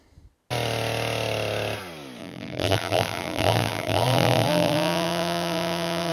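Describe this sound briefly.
Stihl MS462 chainsaw with a 32-inch bar and a square ground chain ripping lengthwise through a large white fir log.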